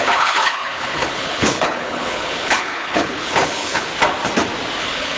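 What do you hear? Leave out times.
Irregular knocks, about ten of them at uneven spacing, as mould parts are fitted onto a wall panel making machine, over a steady hiss of workshop machinery.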